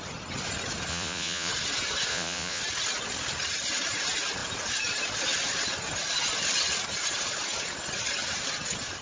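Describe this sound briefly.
Angle grinder grinding a stainless steel frame, giving a steady high whine with a grinding hiss.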